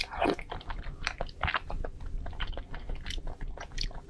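Close-miked mouth sounds of eating soft, wet food from a wooden spoon: a slurp just after the start, then chewing with many small wet clicks.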